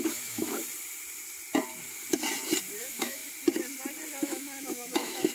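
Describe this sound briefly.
A spoon stirring and scraping a masala of oil, onions and spices round a metal cooking pot, with repeated knocks and scrapes against the pot, over a sizzle of frying.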